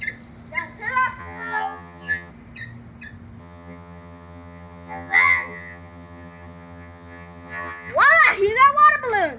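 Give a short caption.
Water from a garden hose splashing into a plastic tub as a bundle of water balloons is filled, with a child's voice on and off.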